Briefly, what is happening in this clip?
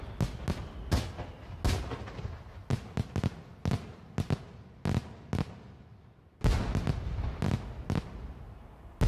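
Fireworks display.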